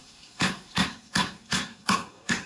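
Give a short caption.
Claw hammer tapping steel sleeve anchors down through a wooden sill plate into holes drilled in a concrete slab.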